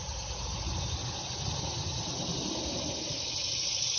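Steady high-pitched drone of summer insects, with a low rumble underneath.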